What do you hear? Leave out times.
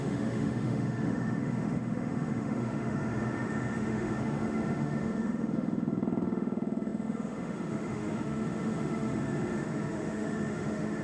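Steady engine drone heard inside the cabin of a small aircraft in flight.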